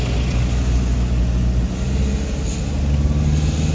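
Car cabin noise while driving: a steady low engine and road hum, with a low tone that grows stronger about three seconds in.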